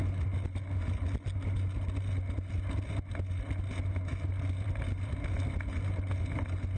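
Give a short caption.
Loud, steady low rumble of wind and road vibration on a seat-post-mounted GoPro Hero 2 as the bicycle rolls along a paved path.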